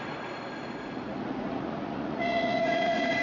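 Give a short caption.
Steam locomotive of the Soviet L class running past with a steady rumble.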